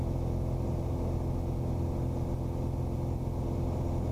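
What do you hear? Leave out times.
Steady drone of a Piper Arrow II's four-cylinder Lycoming IO-360 engine and propeller in cruise flight, holding an even pitch.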